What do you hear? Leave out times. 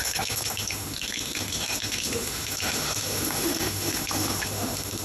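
A perforated steel spoon clinking and scraping against a kadhai and a steel plate as fried jackfruit pakoras are lifted out of hot oil, which sizzles underneath.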